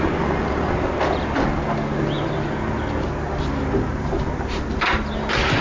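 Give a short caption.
A wooden rolling-deck pool cover sliding along its rails with a steady low hum, broken by a few sharp knocks.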